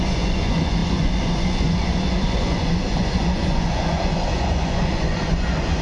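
A freight train's covered box wagons rolling past at speed, a steady loud noise of wheels on the rails with a constant low hum underneath.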